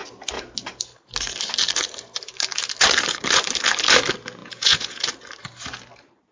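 Foil wrapper of a 2014 Panini Prizm card pack being torn open and crinkled by hand. It starts with a few light crackles, then about a second in turns into a dense crinkling tear that is loudest in the middle and dies away near the end.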